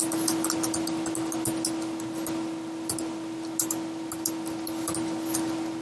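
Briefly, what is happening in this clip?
Typing on a computer keyboard: faint, irregular key clicks, in quick runs with short pauses, over a faint steady hum.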